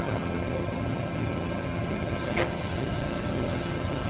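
Metal lathe running at low speed with a steady motor hum. About two and a half seconds in there is one brief, sharp scrape.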